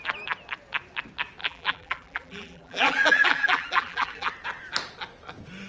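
A person laughing hard: a long run of quick ha-ha pulses, about six a second, with a second, higher-pitched peal about three seconds in, trailing off near the end.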